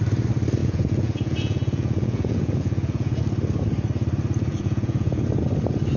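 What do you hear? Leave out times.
Small motorcycle engine running at a steady cruising speed, its rapid firing pulses making a continuous low rumble, with wind rushing past.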